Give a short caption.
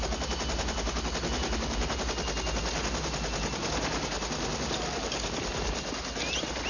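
UH-1 Huey helicopter setting down close by.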